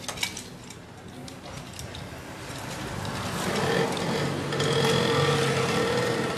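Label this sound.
engine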